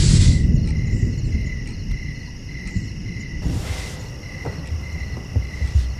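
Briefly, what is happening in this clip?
Steam hissing from a pressure cooker on a gas burner.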